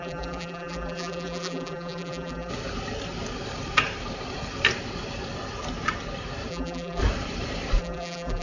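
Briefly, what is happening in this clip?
Metal ladle stirring and scraping through pork adobo simmering in its sauce in a pan, with bubbling and many small clicks.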